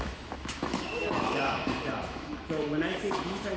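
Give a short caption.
Tennis balls being hit by rackets and bouncing on an indoor hard court, a string of sharp pops and thuds spaced irregularly, ringing in a large hall.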